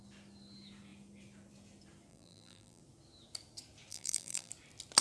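Light clicks and knocks of hands working a bamboo kite frame and its tying string. They cluster in the second half, ending in one sharp, loud click just before the end.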